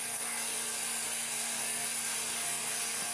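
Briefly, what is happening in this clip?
CNC milling machine's spindle running steadily while an end mill cuts into a bubinga wood block: a constant machine hum with a few held tones over the hiss of the cutting.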